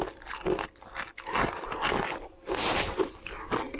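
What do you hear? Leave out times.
Close-miked chewing of ice in the mouth: many irregular, sharp crunches.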